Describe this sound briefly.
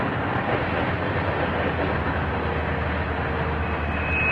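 Diesel locomotives hauling an empty coal train upgrade: a steady engine drone with the rumble of the train.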